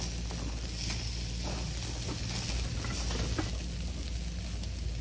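Eel pieces sizzling on the wire rack of a portable gas grill, a steady hiss of fat frying, with a few light clicks of tongs against the grate.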